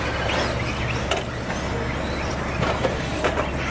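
Electric RC off-road buggies racing on a dirt track: a steady mechanical running noise with faint rising and falling motor whine and a few short clicks.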